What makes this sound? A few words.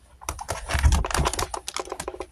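fleece liner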